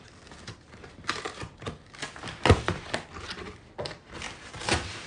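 Cardboard shipping box being handled and pulled open: an irregular series of knocks, clicks and scrapes of cardboard, with rustling between them.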